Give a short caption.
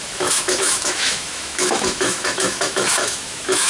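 Plastic trigger spray bottle squeezed over and over, spritzing water in runs of quick clicks with short pauses between.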